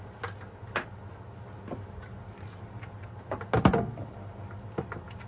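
Scattered light clicks and taps, then a louder cluster of knocks about three and a half seconds in, as a 30-watt UV flood light is handled and set down on a clear perspex lid.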